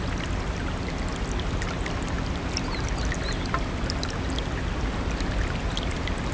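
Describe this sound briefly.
Shallow rocky stream rushing over stones in small rapids: a steady, even rush of water flecked with tiny splashes.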